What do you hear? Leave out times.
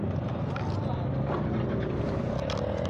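Motor scooter engines idling steadily.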